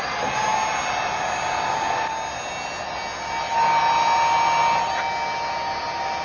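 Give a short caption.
Cheap electric heat gun running on its low setting, blowing hot air: a steady fan rush with a thin whining motor tone.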